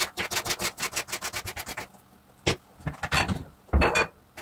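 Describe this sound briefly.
Knife chopping peppers on a cutting board.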